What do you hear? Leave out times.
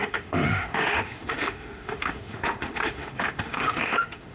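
Hydraulic floor jack being set under a motorcycle's rear suspension linkage and worked to compress the rear shock: a run of metal clicks and clanks.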